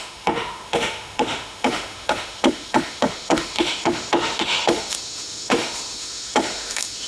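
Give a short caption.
Rapid chopping.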